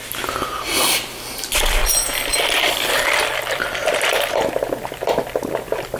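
A thump about one and a half seconds in, then a drink being sipped through a straw from a large paper fountain cup, with wet slurping.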